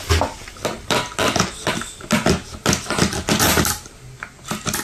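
Irregular clicks, taps and rubbing of a motorcycle helmet visor being handled and cleaned.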